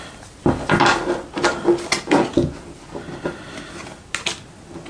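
Paper trading cards being flipped through by hand and slid off a stack, a string of light clicks and slaps of card stock, most in the first three seconds and one more near the end.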